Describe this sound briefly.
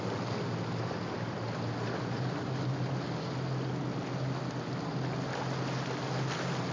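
Motorboat engines running steadily as boats pass, over the constant wash of wake and choppy water, with some wind on the microphone.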